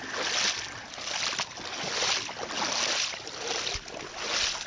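Feet wading through floodwater, a swishing splash with each step, about every three-quarters of a second.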